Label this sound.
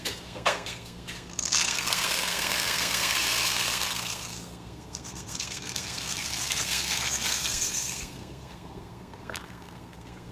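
water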